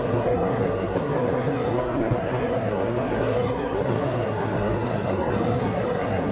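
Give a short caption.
Intermodal freight train rolling steadily past, its well cars loaded with containers and truck trailers: a continuous, even rumble of wheels on rail with no break.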